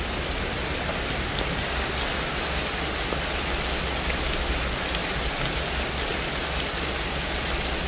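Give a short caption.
Steady, even rain sound with no change, used as the masking track of a subliminal audio.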